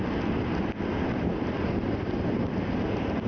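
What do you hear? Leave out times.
A car driving at a steady pace: a constant rush of tyre and wind noise.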